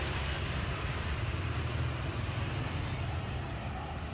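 Steady low rumble with an even hiss above it: continuous background noise with no distinct single event.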